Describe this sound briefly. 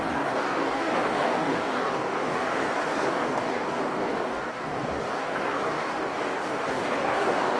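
Sea waves washing in and breaking over shoreline rocks.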